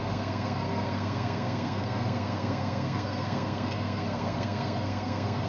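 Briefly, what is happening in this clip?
A pan of pork in shrimp-paste sauce simmering and bubbling over a steady background hum, with a few light taps of a metal spoon against the pan as it is stirred.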